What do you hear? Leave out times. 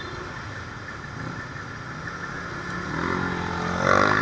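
Steady road noise from a motorcycle moving slowly through traffic in the rain.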